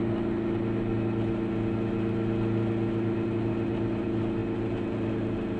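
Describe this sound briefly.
Goggomobil's small air-cooled two-stroke twin engine running under way, heard from inside the cabin with road noise.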